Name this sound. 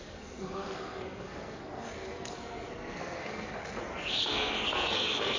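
jump rope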